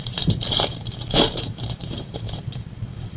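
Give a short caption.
A stack of trading cards being flipped through in gloved hands.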